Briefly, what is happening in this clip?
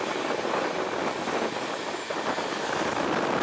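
Rushing wind and rolling wheel noise of a moving passenger train, heard from an open coach window, with the class 2044 diesel locomotive at its head.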